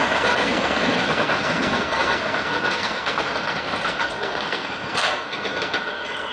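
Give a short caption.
A diesel-hauled passenger train of 14 coaches passing close by at speed: a loud, steady rumble with wheel clatter on the rails.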